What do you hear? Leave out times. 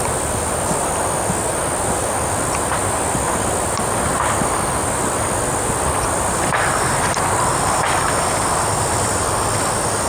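Steady high-pitched insect chorus, crickets trilling without a break, with a handful of sharp clicks scattered at irregular intervals.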